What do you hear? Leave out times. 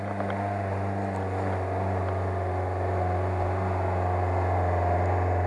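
Off-road 4x4 engine working under load up a muddy hill.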